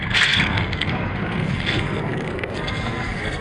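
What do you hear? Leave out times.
Sea water churning and rushing in a boat's wake, heard from just at and under the surface, with the fishing trawler's engine running steadily underneath as a low hum.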